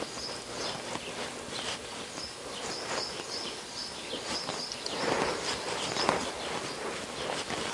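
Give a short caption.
Horse walking under a rider on soft arena dirt: muffled, irregular hoofbeats and light knocks.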